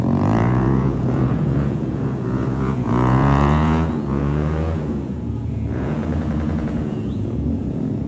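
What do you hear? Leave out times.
Several motorcycle engines running and revving together, their pitches rising and falling and overlapping as the bikes ride past.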